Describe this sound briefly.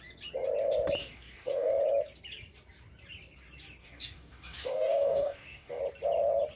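Spotted dove cooing.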